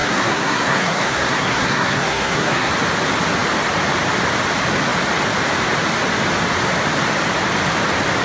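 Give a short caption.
Fast stream water pouring over a rock ledge into whitewater rapids: a steady, unbroken rush of water.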